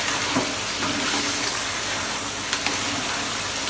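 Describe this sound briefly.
Masala and fried chicken sizzling in a nonstick wok while a wooden spatula stirs them.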